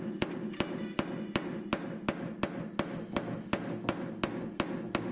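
Rubber mallet tapping on the sheet metal of the car's rear quarter panel, steady and evenly spaced at about three blows a second. The damaged area is being pulled out with a clamp and chain while it is tapped, to relax the dented metal.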